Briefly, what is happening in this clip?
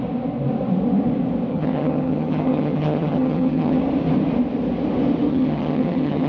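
Meitetsu 3100 and 3700 series electric train pulling into an underground station platform.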